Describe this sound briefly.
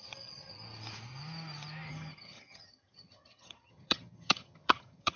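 Pestle pounding in a small stone mortar, crushing garlic and chillies.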